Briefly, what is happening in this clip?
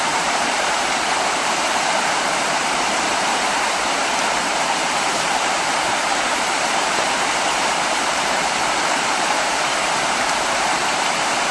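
River rapids: water rushing steadily over shallow rapids in one constant, even rush.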